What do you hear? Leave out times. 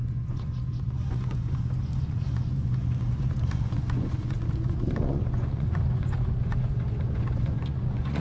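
A trailer carrying a kayak, towed behind a pickup truck: a steady low road rumble with a stretch of rattling and clattering from the trailer and the gear on it.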